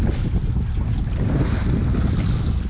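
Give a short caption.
Wind buffeting the camera microphone in a steady low rumble, over water sloshing against a boat's hull.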